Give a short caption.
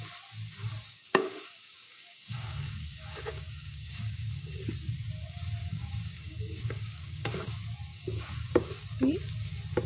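Wooden spatula stirring and scraping shredded cabbage, egg and corned beef around a nonstick frying pan, with a faint sizzle and irregular knocks of the spatula against the pan over a low hum.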